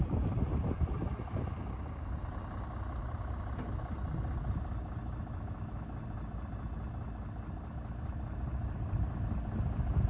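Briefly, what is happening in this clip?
Scania 82M truck's diesel engine running steadily while its hydraulic loader crane works, the boom being raised and extended.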